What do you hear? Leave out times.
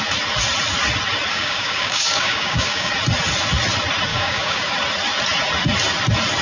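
Fortune-telling cards being shuffled and handled: several short papery swishes and a few soft taps as the cards are laid down.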